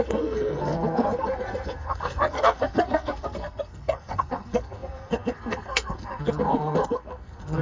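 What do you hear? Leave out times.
Thai Shamo chickens clucking and calling over one another almost without pause, with a rooster crowing among them.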